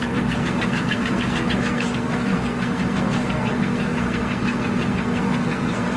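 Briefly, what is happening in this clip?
Small battery motor of a robotic fish cat toy running, making a rapid, even rattling tick over a steady hum as its tail flaps. The rattle dims and returns several times.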